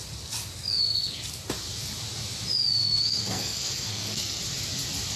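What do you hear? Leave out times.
A bird calling.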